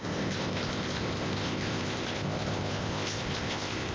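Steady drone of a bus engine with road and wind noise, heard from inside the coach as it travels at speed.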